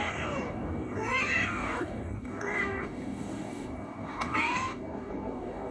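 A cat meowing four times over about five seconds, each short meow rising and then falling in pitch.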